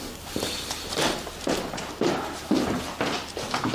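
Footsteps on a hard floor, a person walking at an even pace of about two steps a second, starting about a second in.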